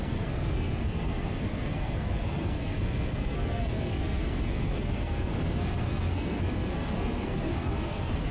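Steady city street ambience: a constant rumble and hiss of traffic, with no single event standing out.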